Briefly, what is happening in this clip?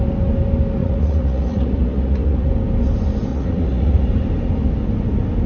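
Volvo EC480EL excavator's diesel engine and hydraulics running under load, heard from inside the operator's cab, with a steady whine over the engine drone.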